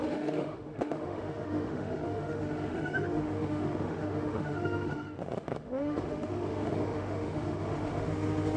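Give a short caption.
Car engine held steady at high revs during a takeover stunt.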